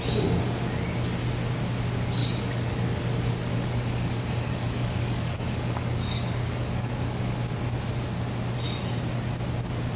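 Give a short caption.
Yard ambience.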